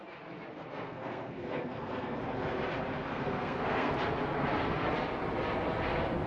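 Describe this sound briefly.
Twin turbofan engines of a Mitsubishi F-15J fighter jet (IHI-built Pratt & Whitney F100s) running hard during display manoeuvres.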